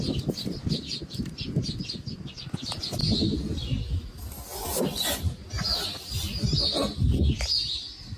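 Small birds chirping in quick repeated notes, with about three knocks of a chef's knife chopping through potato onto a plastic cutting board in the second half, the first of them the loudest.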